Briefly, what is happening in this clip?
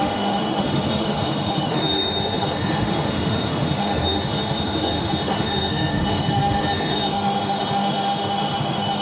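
CH-47 Chinook twin-rotor helicopter with twin turboshaft engines running steadily in flight, a continuous rotor and engine noise with a steady whine.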